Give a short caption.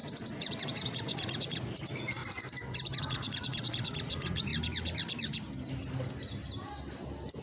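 Sunbird (sogok ontong) singing in rapid, high, rattling trills of chirpy notes.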